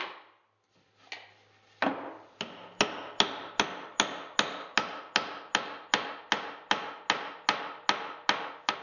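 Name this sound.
hammer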